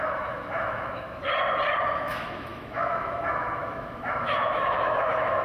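A corgi barking over and over while running an agility course, about ten barks in short runs.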